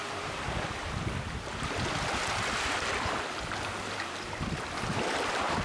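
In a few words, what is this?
ocean waves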